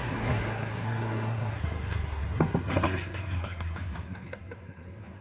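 A motor vehicle engine idling with a steady low hum, which fades out about four seconds in. A few light clicks come around two and a half seconds in.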